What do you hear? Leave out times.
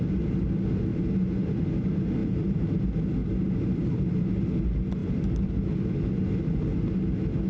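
Steady cabin noise of a Boeing 737-800 taxiing, heard from inside the passenger cabin: its CFM56-7B engines run at low taxi thrust, giving an even low hum.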